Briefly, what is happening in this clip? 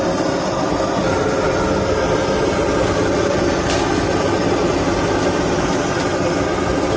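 Kerosene pressure stove burner running with a steady roar under the tawa.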